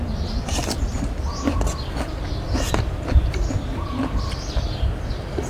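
Birds chirping repeatedly in the garden, with a few short clicks and crunches from eating with a spoon.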